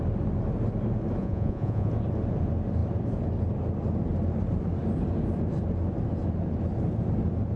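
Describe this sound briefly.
Hoverspeed SR.N4 hovercraft under way, heard from inside the passenger cabin: its gas turbines, propellers and lift air make a loud, steady low drone.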